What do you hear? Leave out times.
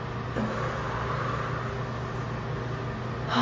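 Steady low mechanical hum and hiss of room background noise, such as a ventilation fan.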